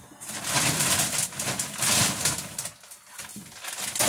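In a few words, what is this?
hand tool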